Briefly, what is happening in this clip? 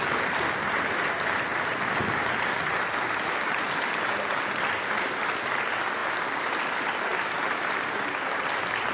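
Audience applauding.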